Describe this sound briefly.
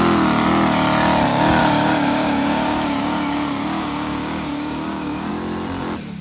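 Diesel pulling pickup truck at full throttle dragging a pull sled.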